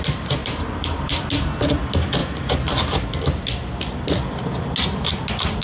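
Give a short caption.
Cat scratching in wood-pellet cat litter in a plastic litter box.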